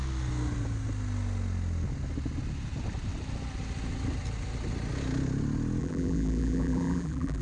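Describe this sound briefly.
Motorcycle engine heard from on board over wind rush.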